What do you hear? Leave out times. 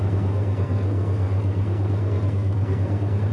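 A small tractor's engine running steadily as it drives, with a regular low pulse from its firing strokes.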